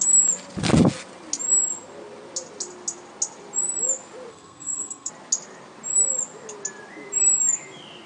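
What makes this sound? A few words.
robin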